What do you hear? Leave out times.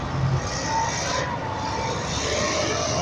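2002 Komatsu D65P crawler bulldozer's diesel engine running steadily as the machine moves.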